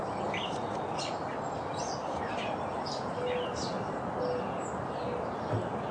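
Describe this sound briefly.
Small birds chirping now and then over a steady outdoor background hiss.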